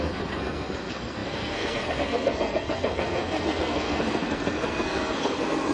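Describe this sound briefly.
Freight train cars rolling past close by: a steady rumble of steel wheels on rail, with the clickety-clack of wheels over the rail joints.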